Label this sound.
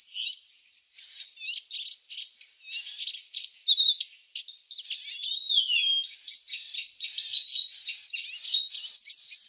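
insects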